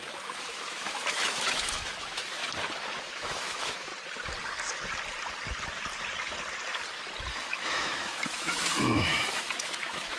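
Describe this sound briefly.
Steady rush of running stream water.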